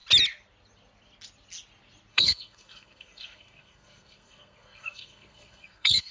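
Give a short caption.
A parrot calling.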